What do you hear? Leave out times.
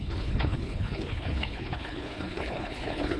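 Riding noise from a mountain bike descending a dirt trail. Wind buffets the camera microphone as a steady low rumble, the tyres roll over dirt and dry leaves, and the bike gives scattered clicks and rattles over the bumps.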